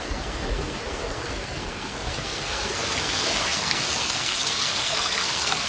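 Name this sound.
creek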